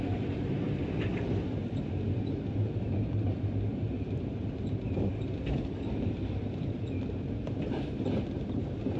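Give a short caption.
Centram low-floor tram running close by: a steady low hum with scattered clicks and creaks.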